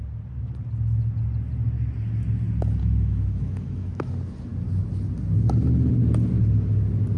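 Pickleball rally: paddles hitting a plastic pickleball with sharp pops, four hits spaced about a second apart in the second half. Under them runs a low rumble that swells about five and a half seconds in and is the loudest sound.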